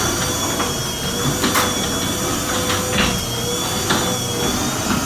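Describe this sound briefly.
Garage door opener driving a sectional steel garage door open, a steady mechanical running noise with a few clicks as it travels.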